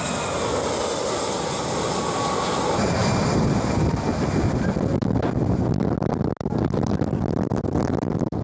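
Boeing 757 passing low on landing approach, its engine whine slowly falling in pitch. After a cut comes the rushing jet blast of an airliner at the runway end, with wind gusting and buffeting the microphone.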